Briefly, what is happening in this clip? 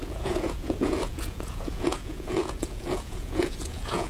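Close-up crunching and chewing of a block of compressed matcha shaved ice.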